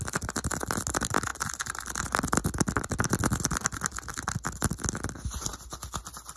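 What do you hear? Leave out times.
Fingernails tapping and scratching fast on a round white plastic lid close to the microphone.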